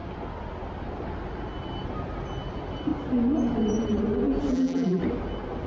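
Railway station ambience under a large train shed: a steady rumble of trains and concourse, with a short hiss of air about four and a half seconds in. From about halfway, a louder wavering tone that swings up and down in pitch joins it.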